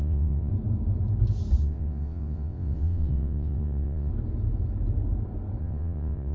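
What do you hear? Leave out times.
Car driving at motorway speed.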